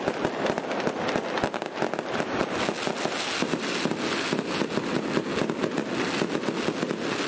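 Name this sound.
fireworks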